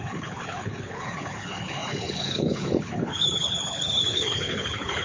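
Street traffic: motorbike and auto-rickshaw engines with road noise, heard from a moving vehicle. A thin, steady high-pitched tone comes in about one and a half seconds in and steps up in pitch a second later.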